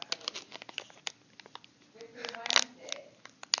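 Blind-bag packaging crinkling and tearing as it is opened and handled by hand, in irregular crackles that thin out briefly in the middle.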